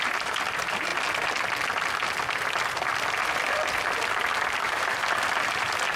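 A crowd applauding: many hands clapping in a dense, continuous patter that grows a little louder in the second half.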